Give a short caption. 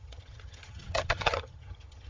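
Small wrench clicking and scraping on the terminal nuts and copper cable lugs of two 6-volt batteries as they are wired in series. The result is a run of irregular metallic clicks and clatters, with intermittent low rumbles.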